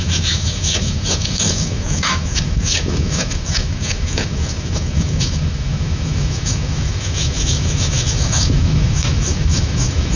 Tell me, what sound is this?
Sound effects > Human sounds and actions
I recorded myself itching my neck with my nails - Quality: bit of clothing rustling.
fingernail, fingernails, itch, itching, nails, neck, scratch, scratching, skin, touch